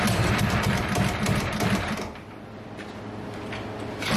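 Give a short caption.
Predator 212cc Ghost kart racing engine being started: two short bursts.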